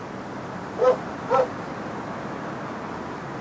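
A dog barking twice, about half a second apart, a little over half a second in, over a steady background hiss.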